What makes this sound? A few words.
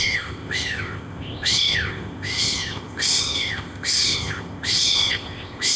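kitten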